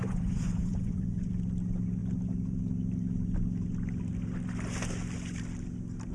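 Steady hum of an electric trolling motor, with a splash about five seconds in as a hooked bass thrashes at the surface close to the boat.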